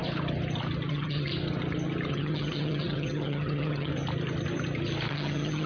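Steady trickle of running water, with a low steady hum beneath it.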